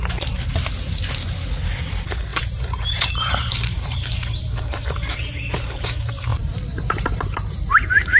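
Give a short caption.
Food being eaten close up: scattered crunching, cracking and chewing.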